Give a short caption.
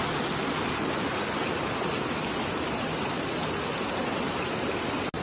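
Steady, loud rush of flowing water from a rocky forest stream near a waterfall.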